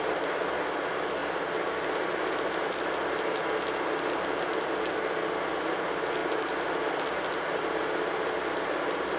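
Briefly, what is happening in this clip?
Tractor engine running steadily at road speed, heard on board from beside its upright exhaust pipe: an unbroken drone over a constant hiss.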